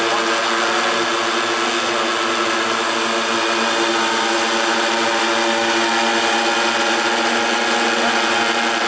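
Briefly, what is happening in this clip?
Kraken 130 heavy-lift multirotor drone hovering: the steady hum of its many electric motors and propellers, several tones held together over a rushing whir.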